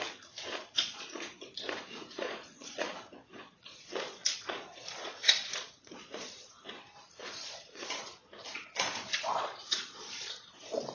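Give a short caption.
Close-up eating sounds: chewing and wet mouth clicks of people eating rice and chicken curry with their hands, a soft, irregular run of small smacks and ticks.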